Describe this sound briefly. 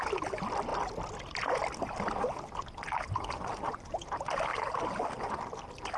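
Canoe paddle strokes in calm water.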